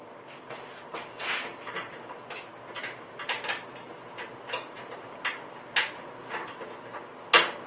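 Irregular small clicks and knocks as hex bolts are fitted by hand through the dust collector's steel motor/impeller housing and gasket into the post's mounting bracket. Two sharper, louder knocks come near the end.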